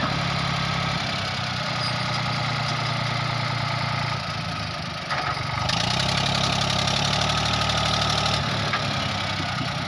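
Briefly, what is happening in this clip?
Eicher 485 tractor's three-cylinder diesel engine running while working a tipping trailer in soft sand.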